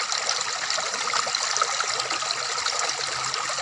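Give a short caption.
Shallow stream running over rocks, a steady babbling rush of water.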